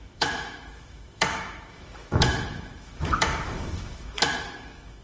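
Slow, even ticking: one sharp click every second, each with a short fading tail. A heavier low rumble sits under the ticks around the middle, and a brief pitched tone sounds near the end.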